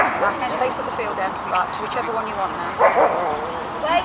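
A dog barking: two short barks, one right at the start and one about three seconds in, over faint talk.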